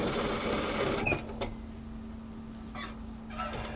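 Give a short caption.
Industrial lockstitch sewing machine edge-stitching a pocket onto an apron. It runs in three bursts of rapid needle strokes, stopping briefly between them, with a steady hum in the pauses.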